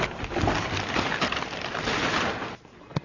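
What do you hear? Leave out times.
Cardboard packaging being opened: a blade slitting the box tape.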